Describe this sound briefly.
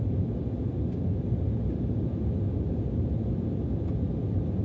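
Steady cabin noise of a jet airliner in flight: the low, even rumble of the engines and the airflow over the fuselage, heard from inside the cabin.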